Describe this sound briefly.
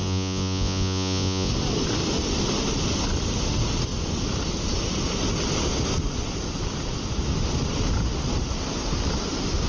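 Ocean surf washing over a lava-rock shoreline, a steady rushing noise with a heavy low rumble that shifts in level a few times.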